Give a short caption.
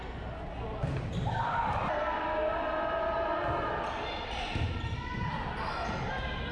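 Echoing gymnasium sound of players and spectators chattering and calling out, with repeated thumps of a volleyball being hit and bounced on the hardwood floor.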